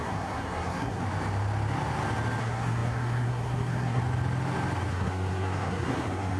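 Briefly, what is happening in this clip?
Train engine running at the station.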